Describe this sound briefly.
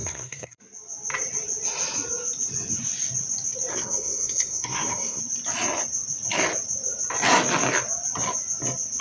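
Insect chirping steadily in a high, rapidly pulsing trill, with scattered clicks and scrapes of a metal spoon pressing blended lemon pulp through a metal mesh sieve.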